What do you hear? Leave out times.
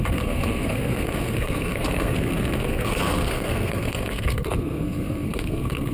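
Mountain bike descending a downhill trail, heard from a GoPro on the bike or rider: wind rumbling on the microphone, tyres rolling over grass and gravel, and the bike's chain and frame rattling and knocking over bumps.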